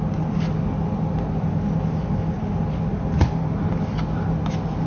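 Cardboard trading cards handled and slid through by hand, giving a few light clicks as the card edges are moved, over a steady low hum.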